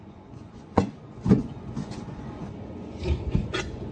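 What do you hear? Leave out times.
Chinese cleaver chopping raw pork belly into chunks on a plastic cutting board: separate knocks of the blade striking the board.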